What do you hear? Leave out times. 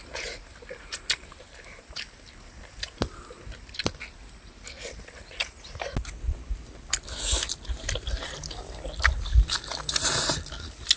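A person chewing and biting a meal of noodles and seafood close to the microphone: many small wet clicks and crunches.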